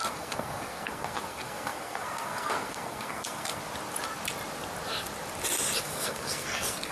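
Close-miked eating sounds: scattered small clicks and crackles of a fried chicken leg being pulled apart and chewed, with a bite into the crispy skin about five and a half seconds in.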